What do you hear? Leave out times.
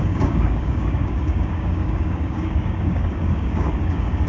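Steady low rumble and rail noise of an LHB passenger coach running at speed, heard from inside the air-conditioned first-class sleeper compartment.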